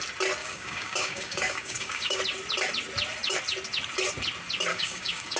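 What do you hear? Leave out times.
Cashews, raisins and whole spices frying in hot ghee and oil in a steel karai, crackling and spitting, with a metal spatula scraping and knocking against the pan at irregular moments.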